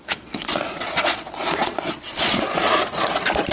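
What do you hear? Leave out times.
Cardboard boxes being handled: scraping, rustling and light knocks as a printed box is slid out of a corrugated cardboard shipper.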